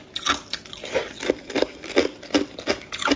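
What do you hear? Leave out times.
Hard ice being bitten and chewed, close up.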